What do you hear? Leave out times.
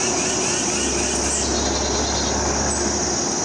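Woodland insects droning steadily at a high pitch, with birds chirping over them.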